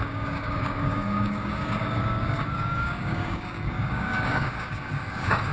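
Manchester Metrolink tram heard from inside, running along the track: a steady low rumble of wheels on rail with a faint whine from the electric traction drive that rises as it gathers speed, and a few clicks over rail joints near the end.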